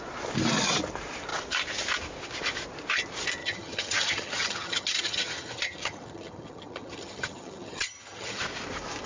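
A folding saw being picked up and unfolded by hand: a string of small clicks, knocks and light metallic clinks from the frame and blade, with a rustling burst about half a second in and a sharp click about seven and a half seconds in.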